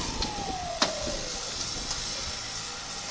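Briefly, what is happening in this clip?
Hydraulic rescue tool forcing a car's door off its hinges, with a running pump unit underneath and irregular creaking and cracking of bending metal.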